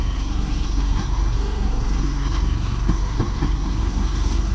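Isuzu D-Max 3.0 Ddi four-cylinder turbo-diesel engine idling steadily with a low, even sound.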